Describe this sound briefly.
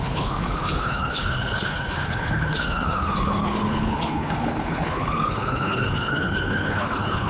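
A siren wailing.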